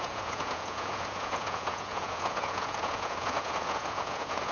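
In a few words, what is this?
rain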